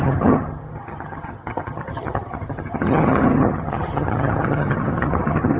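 Fireworks display: a continuous barrage of shell bursts and crackling with a low rumble, swelling louder about half a second in and again around the middle.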